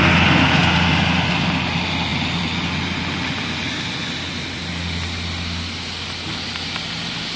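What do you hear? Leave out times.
Snow-clearing machinery: a tractor engine running under the hiss of a rotary brush sweeping snow off the road.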